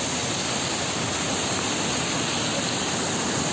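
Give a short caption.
Steady, unbroken rush of water from a spring in flood after heavy rain, flowing hard and without a pause.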